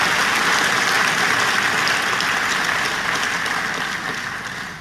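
Large audience applauding, the clapping dying down toward the end.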